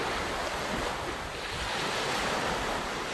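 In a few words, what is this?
waves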